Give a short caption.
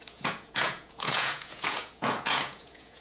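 A deck of tarot cards being handled and shuffled on a table: three bouts of quick, sharp card snaps and slaps.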